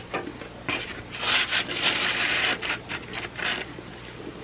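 Pizza slice being pulled and lifted out of a cardboard pizza box, with crust and cheese scraping and rubbing against the cardboard. The rubbing is loudest in the middle and dies away after about four seconds.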